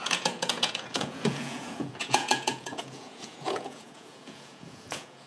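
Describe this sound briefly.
A clatter of small hard objects being handled at a wooden dresser.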